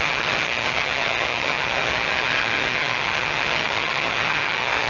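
Steady rushing noise of water running down a water slide, with a few faint high tones on top.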